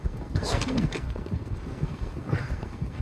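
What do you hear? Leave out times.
Horses' hooves clopping as a team pulls a stagecoach: a steady run of low thuds.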